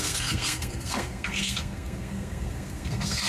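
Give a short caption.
Soft sliding and rubbing as paper tarot cards are drawn one at a time from the deck and laid onto a pile on a wooden table.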